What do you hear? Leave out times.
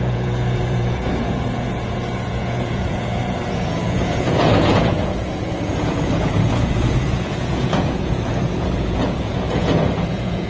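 Bobcat T590 tracked skid steer's diesel engine running steadily while the machine drives and turns.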